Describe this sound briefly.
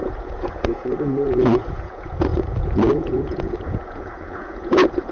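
Muffled underwater sound of a stream, heard by a submerged phone camera: gurgling and rushing water with a wavering low rumble, broken by sharp clicks and knocks.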